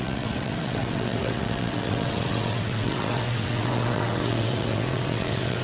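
A steady low engine hum, with a faint whine that rises and falls around the middle.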